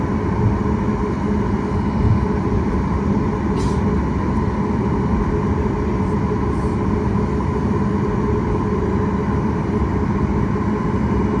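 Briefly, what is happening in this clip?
Steady cabin noise inside a Boeing 737 MAX on the ground, its CFM LEAP-1B engines running at low power: an even hum with a low and a higher held tone that neither rises nor falls.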